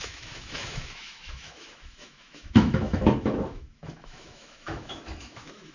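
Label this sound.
packaging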